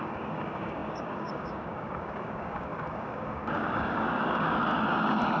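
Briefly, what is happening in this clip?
Gauge 1 model diesel train with passenger coaches running along the track.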